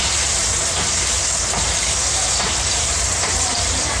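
Salmon fillet frying in butter in a pan, a steady sizzle, with a few light clicks of a utensil against the pan about once a second.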